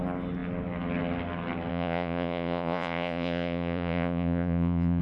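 North American Harvard's nine-cylinder Pratt & Whitney R-1340 radial engine and propeller in a low display pass, a loud, steady drone whose pitch falls slowly as the aircraft goes by.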